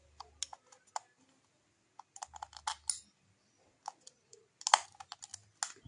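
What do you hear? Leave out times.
Thin aluminium drink-can metal clicking and crinkling as one cut can is pressed and worked into another. The sound is a run of sharp, irregular clicks that come in small clusters.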